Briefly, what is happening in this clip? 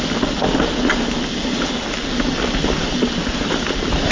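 Canyon Neuron full-suspension mountain bike being ridden along a forest trail: steady tyre noise on the ground with scattered small clicks and rattles, and wind on the microphone.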